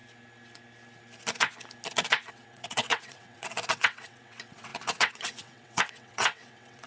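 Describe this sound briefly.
Knife chopping vegetables on a cutting board: sharp, irregular knocks in short runs with brief pauses, over a faint steady hum.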